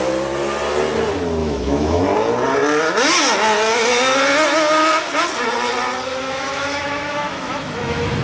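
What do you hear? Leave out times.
Sport motorcycle engine idling steadily.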